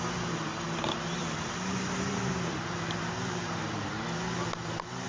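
String trimmer engine running steadily, its pitch rising and falling about once a second. About four and a half seconds in, two sharp thuds a quarter-second apart, from a football being struck.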